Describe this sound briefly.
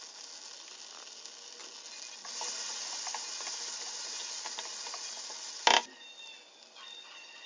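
Chicken and vegetables sizzling in a hot wok as they are stir-fried with a wooden spatula.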